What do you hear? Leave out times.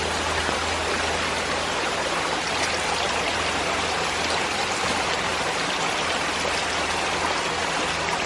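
Shallow rocky creek flowing steadily, an even, unbroken rush of water.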